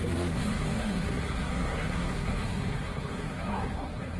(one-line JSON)
{"title": "Sanchong, New Taipei city - SoundWalk", "date": "2012-10-05 21:33:00", "latitude": "25.07", "longitude": "121.50", "altitude": "10", "timezone": "Asia/Taipei"}